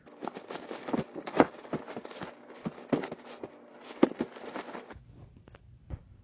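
A padlock and a hostel locker being handled: a run of irregular clicks and knocks for about five seconds, then a few faint ticks.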